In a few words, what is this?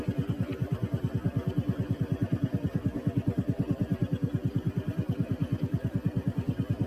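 vehicle engine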